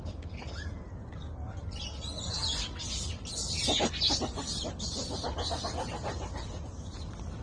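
Short animal calls: a quick run of pulsed calls about four seconds in and another from about five to six seconds, with faint gliding calls earlier, over bursts of rustling.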